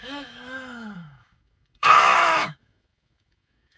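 A woman's wordless vocal sounds: a soft hummed moan that rises then falls over the first second and a half, then a loud, breathy sigh about two seconds in, lasting under a second.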